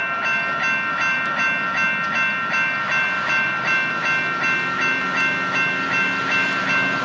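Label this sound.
crossing bell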